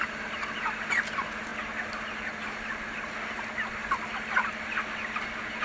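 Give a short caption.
A flock of white broiler chickens calling together: many short, high, downward-sliding peeps and clucks overlapping without a break, over a steady low hum.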